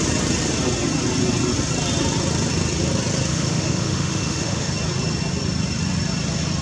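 Steady low rumble of distant road traffic, with a faint steady high whine over it.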